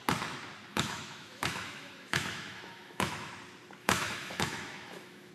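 Basketball dribbled on a hardwood gym floor: about eight sharp bounces, a little under a second apart, each echoing off the walls of the large empty hall.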